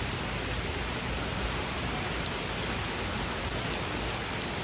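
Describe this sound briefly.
Steady rain falling on pavement and lawns: an even hiss with a few faint drop ticks.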